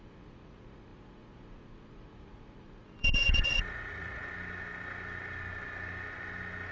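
A quick burst of about three high beeps a little over two and a half seconds in, then the steady high whine of the racing quadcopter's Racerstar BR2205 2600KV brushless motors spinning at idle once it is armed. Before the beeps there is only a faint low hum.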